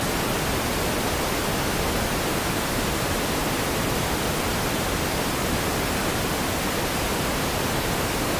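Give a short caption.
Steady, even hiss like pink noise, with no change over the whole stretch and no engine, tyre or traffic sounds standing out from it.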